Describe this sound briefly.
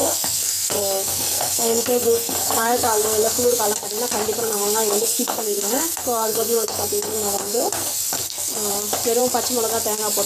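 Sliced onions frying and sizzling in oil in a pan while a spoon stirs them, scraping against the pan in repeated pitched strokes.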